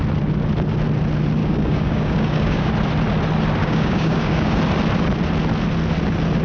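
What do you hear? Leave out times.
Honda Shadow's V-twin engine running on the road, with wind rushing over the microphone. The engine note holds steady.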